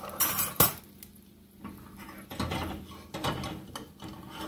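Metal kitchen utensils being handled and set down. There is a sharp metal clank a little under a second in, then lighter, irregular clattering.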